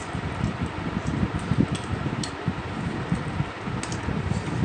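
Steady whir of an electric fan, with a few light clicks of a fork against a steel plate.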